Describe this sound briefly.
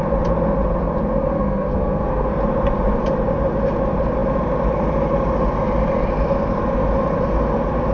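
Car driving on a road: steady road and engine noise with a constant hum.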